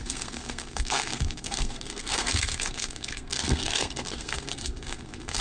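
Plastic wrappers of Panini Prizm football card packs crinkling in irregular bursts as hands handle and open them.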